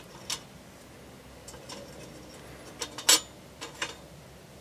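Scraps of rusty sheet steel being set down and shifted on the top of a Firebox folding steel stove: a few light metal clinks and taps, the loudest a little past halfway.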